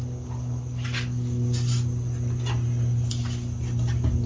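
Steady low electrical hum, with a few faint clicks and rustles as a multimeter and its test leads are handled.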